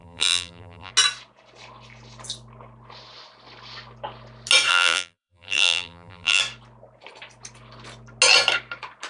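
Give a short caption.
Knife and fork scraping and clinking on a plate while cutting up food.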